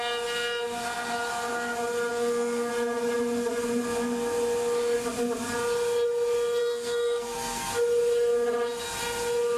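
HITECO spindle of a 5-axis CNC router whining at a steady high pitch while its bit carves wood. A hiss of cutting comes and goes with the tool's passes, louder in the second half.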